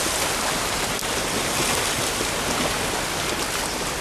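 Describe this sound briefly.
Ocean surf washing against a rocky lava shoreline below, a steady rush.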